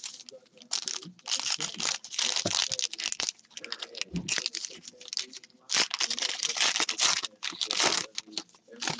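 Foil trading-card pack wrappers crinkling and being torn open by hand, in irregular bursts of rustling, loudest near the end.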